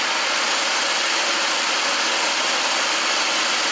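Handheld gas blowtorch burning with a steady, loud hiss as its flame heats a 9mm brass case packed with shotgun-shell buffer.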